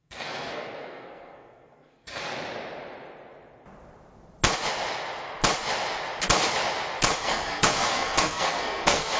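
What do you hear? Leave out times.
.45 ACP pistol firing about a dozen shots.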